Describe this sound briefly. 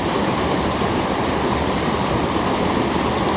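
Shallow forest creek running fast over a riffle, a steady, unbroken rush of flowing water.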